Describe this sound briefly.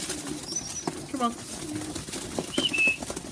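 Tippler pigeons cooing steadily in a loft.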